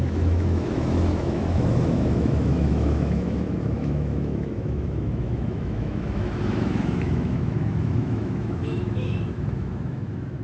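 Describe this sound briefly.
Steady low outdoor rumble with no speech.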